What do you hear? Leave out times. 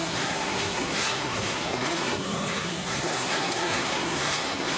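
Noise-art playing of household appliances and metal rods: a steady electric motor hum under continuous scraping, rattling and clicking.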